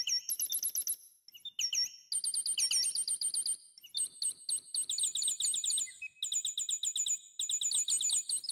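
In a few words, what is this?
birds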